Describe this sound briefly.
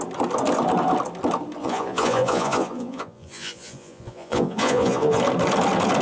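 Bernina 740 sewing machine stitching during free-motion thread painting.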